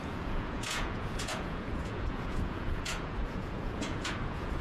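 Footsteps on the metal deck of a pedestrian suspension bridge: about five short, irregularly spaced clicks over a steady low rumble.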